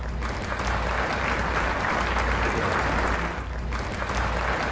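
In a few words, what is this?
applause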